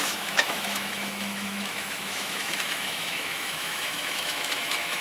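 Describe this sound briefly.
N-scale model locomotive and wagon running slowly around the track.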